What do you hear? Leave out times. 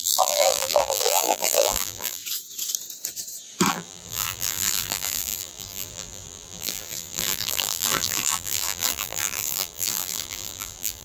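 Glossy slime being squeezed, stretched and mixed by hand, giving short wet clicks and pops.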